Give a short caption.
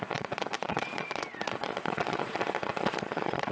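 Aerial fireworks display: rapid, continuous bangs and crackling.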